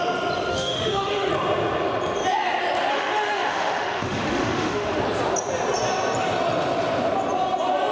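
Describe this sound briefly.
Futsal being played in a reverberant sports hall: players' voices shouting and calling, the ball thudding off feet and the hard floor, and short high squeaks.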